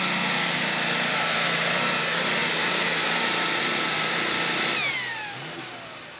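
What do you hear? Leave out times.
Super Stock pulling tractor's turbocharged diesel engine at full throttle under load as it drags the sled, loud and steady with a high turbocharger whine over the engine.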